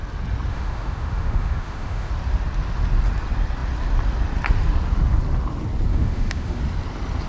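Low, steady vehicle running rumble with a few brief sharp squeaks or clicks, the clearest about four and a half and six seconds in.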